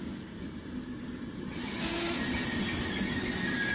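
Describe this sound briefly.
Regional passenger train coaches rolling past on the rails.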